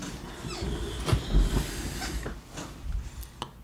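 A few faint, scattered clicks from a computer mouse over low room noise.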